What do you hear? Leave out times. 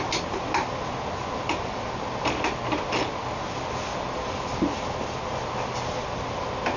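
Scattered metal clicks and knocks as a bowl blank is seated in the step jaws of a four-jaw lathe chuck and the chuck's T-key is turned to tighten the jaws.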